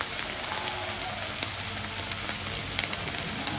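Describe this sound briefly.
Sliced onions frying in hot oil in a pan: a steady soft sizzle with scattered faint crackles.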